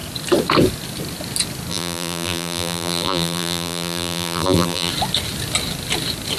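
Water slapping and splashing against the side of a small fishing boat: a handful of short, separate splashes a second or so apart over a quiet sea, with small ticks in between.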